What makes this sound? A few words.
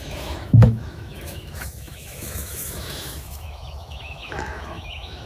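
outdoor ambience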